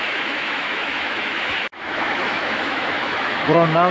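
A steady rushing noise, like running water or rain, cuts out abruptly for a split second about two seconds in and then resumes. A man's voice starts near the end.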